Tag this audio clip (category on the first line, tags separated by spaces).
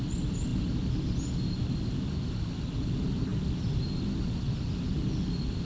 Soundscapes > Nature
phenological-recording data-to-sound nature natural-soundscape artistic-intervention soundscape Dendrophone field-recording modified-soundscape alice-holt-forest weather-data raspberry-pi sound-installation